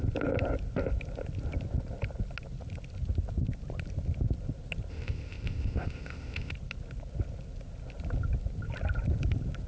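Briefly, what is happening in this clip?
Underwater reef ambience picked up by a submerged phone: uneven low rumbling and sloshing of water that swells and fades, scattered with many short sharp clicks.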